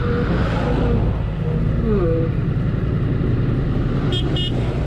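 Ducati Multistrada V4S's 1158cc V4 Granturismo engine running at low road speed over a dirt road. About four seconds in, a horn gives two short toots close together.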